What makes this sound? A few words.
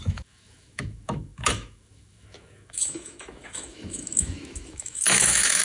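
keys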